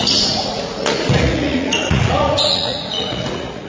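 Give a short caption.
Basketball bouncing and dribbling on a gym floor during play, a run of dull thumps that echo in a large hall, with indistinct voices from players and spectators.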